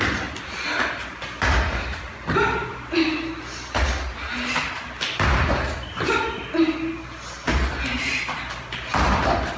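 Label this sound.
footsteps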